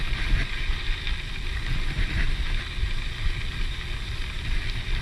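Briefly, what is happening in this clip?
Hope Pro 4 rear hub buzzing steadily with its high freehub ratchet sound as the bike rolls, over tyre rumble on a packed-dirt path and wind on the microphone.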